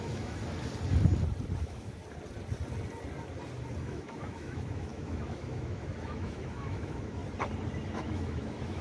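Wind buffeting the microphone outdoors: a steady low rumble that surges unevenly, with the strongest gust about a second in.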